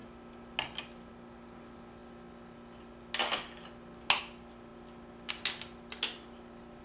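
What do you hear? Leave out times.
Chunky plastic K'NEX Sesame Street building blocks clacking as they are picked up, pressed together and knocked against one another and the wooden table, in scattered sharp clicks at irregular intervals.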